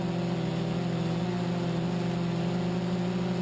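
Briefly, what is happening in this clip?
DJI Phantom 2 quadcopter's motors and propellers humming steadily in flight, heard through a camera carried on the drone itself.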